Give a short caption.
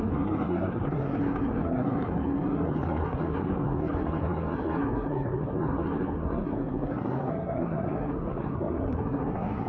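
Robinson R44 helicopter flying past, its rotor and piston engine making a steady pitched drone.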